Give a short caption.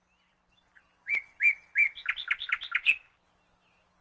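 A small songbird singing the same short chirping phrase again and again.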